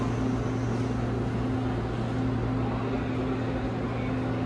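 Line 1 electric subway train standing at the platform, its onboard equipment giving a steady low hum with a second, higher hum wavering slightly above it, over general platform noise.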